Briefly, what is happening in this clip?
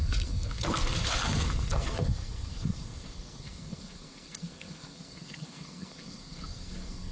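A hooked bass thrashing and splashing at the water's surface beside a float tube as it is reached for by hand.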